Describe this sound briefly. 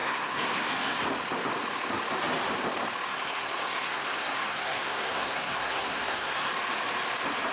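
Autocar ACX garbage truck's engine running steadily while its Heil Durapack Python automated side-loader arm lifts and tips a 64- or 96-gallon recycling cart into the hopper. Several knocks and clatters sound from the arm and cart as it dumps.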